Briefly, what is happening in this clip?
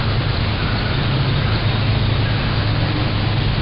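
Steady hiss and low hum from a trail camera's microphone in the bush, with three short, falling chirps from a bird.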